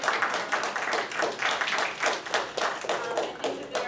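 Applause from a small audience: many hands clapping, dying away near the end.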